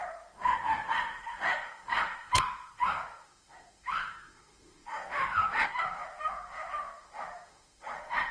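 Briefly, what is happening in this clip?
Small dogs, a pug among them, barking and yipping in quick clusters as they wrestle in play.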